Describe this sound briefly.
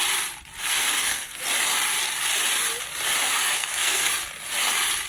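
Frankford Arsenal rotary media separator turned by hand crank, its drum full of 9mm brass casings and stainless steel tumbling pins rattling as they tumble, the pins falling out through the slots.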